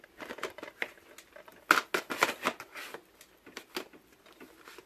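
Plastic DVD cases clicking and scraping against each other as one case is slid back into a tightly packed shelf rack and another is pulled out. An irregular run of clicks and rubs, loudest about two seconds in.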